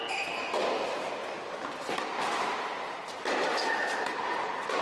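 Tennis rally on an indoor hard court: sharp racket-on-ball strikes and ball bounces every second or two, ringing in a large hall.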